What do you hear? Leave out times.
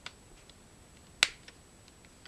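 Plastic screen bezel of an Asus Eee PC 1005HA being pressed back onto the display by hand.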